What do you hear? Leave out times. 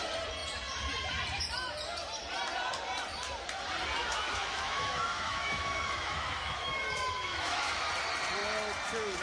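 A basketball bouncing on a hardwood gym court during play, the impacts repeating irregularly among the voices of players and spectators, all echoing in the large gym.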